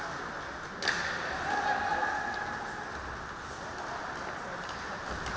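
Ice hockey game in an indoor rink: steady arena noise of play on the ice, with a single sharp clack about half a second in. A faint held call follows shortly after.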